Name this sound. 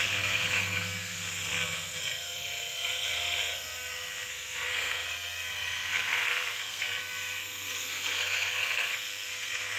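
hair trimmer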